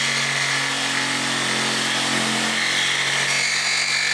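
Handheld jigsaw running steadily as its blade cuts through a thick board of London plane wood.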